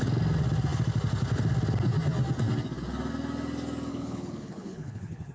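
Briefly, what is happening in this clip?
TVS Ntorq 125 scooter's single-cylinder engine revving hard, loud and pulsing, as the rider launches into a front-wheel wheelie.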